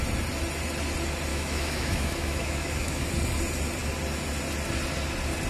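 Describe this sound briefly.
Submerged arc welding station running on a pipe seam.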